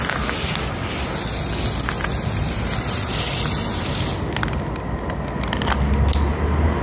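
Water spraying from a pistol-grip garden hose nozzle onto asphalt, a steady hiss that stops about halfway through. Two sharp clicks come near the end.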